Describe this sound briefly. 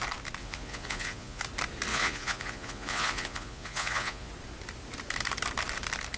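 Plastic Rubik's Cube layers being twisted by hand: bursts of quick clicking and clacking turns with short pauses between them. This is an eight-turn corner-rotation sequence being worked through.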